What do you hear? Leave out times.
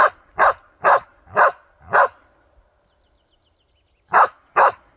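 Karelian bear dog barking steadily at a moose decoy, the stand-barking a moose dog uses to hold a moose at bay.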